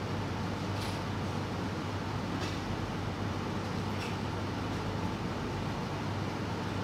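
A snooker shot over a steady background hum: near the end the cue tip clicks against the cue ball, and about half a second later the cue ball strikes an object ball with a sharper, louder clack.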